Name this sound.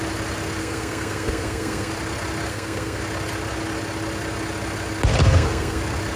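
fireworks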